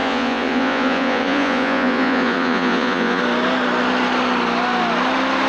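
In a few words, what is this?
tractor engine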